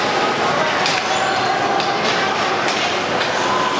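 Ice hockey rink sound: a steady, noisy wash of skates scraping the ice and indistinct spectator voices, with a few sharp stick clacks about one and two seconds in.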